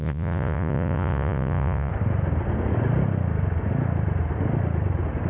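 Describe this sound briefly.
Trail motorcycle engine revving up and down again and again.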